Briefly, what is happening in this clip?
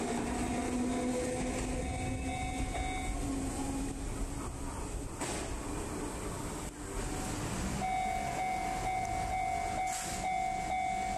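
Japanese level-crossing warning bell sounding while Enoshima Electric Railway (Enoden) trains pass.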